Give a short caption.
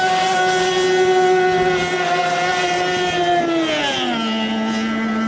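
Racing hydroplane's engine running at high revs as the boat speeds off.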